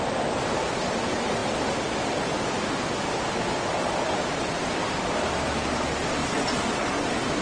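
Steady after-rain city ambience: an even hiss of wind and wet background noise, with a couple of faint ticks about six seconds in.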